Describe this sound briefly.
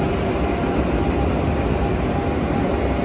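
Train in a large station hall: a steady low rumble.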